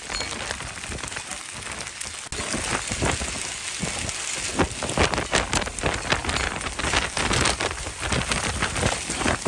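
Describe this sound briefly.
A wind-driven hailstorm with heavy rain: a dense, constant clatter of hailstones and rain pelting the ground.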